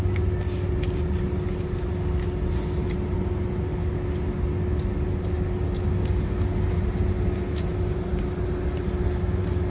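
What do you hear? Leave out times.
A truck idling, heard from inside the cab: a steady low hum with a constant tone over it. Small clicks and taps are scattered through.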